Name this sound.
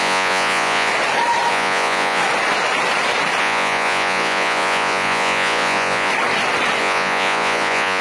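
audience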